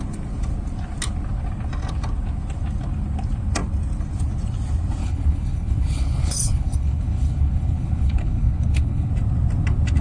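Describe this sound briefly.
Small metallic clicks and clinks of bolts and nuts being fitted by hand to a new ball joint on a car's lower suspension arm.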